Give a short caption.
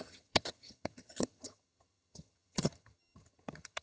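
Irregular taps, scrapes and rustles of a phone being handled close to its microphone while a finger draws on the touchscreen, with a few sharper knocks.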